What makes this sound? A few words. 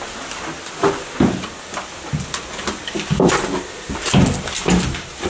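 footsteps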